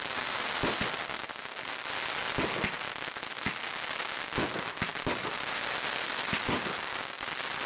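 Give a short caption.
Firework battery (cake) firing shot after shot.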